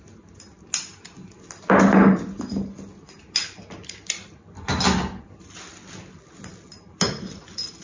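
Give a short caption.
Dressmaker's pins being pulled out of a pinned paper sewing pattern and fabric. The pins make scattered small metallic clicks and jingles, and four louder handling sounds come at irregular intervals.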